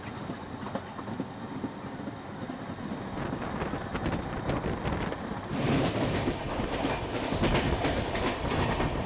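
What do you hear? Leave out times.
Double-decker chair-car train's wheels clattering over the many points and crossings of a junction as it gathers speed.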